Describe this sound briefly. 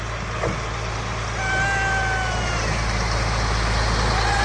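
Diesel locomotive approaching slowly on new track, a steady low engine rumble growing louder as it nears.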